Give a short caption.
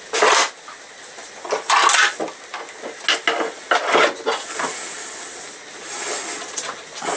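Scattered light clicks and knocks of gloved hands handling a motorcycle radiator, its hoses and the frame around it.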